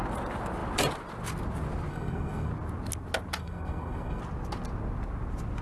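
Sounds of handling a car, with a car door among them: one thump about half a second in and a few light clicks, over a steady low rumble.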